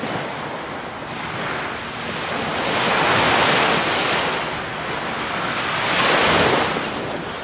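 Small surf breaking and washing up a sandy beach, with wind buffeting the microphone. The wash swells up twice, about three and a half and six and a half seconds in.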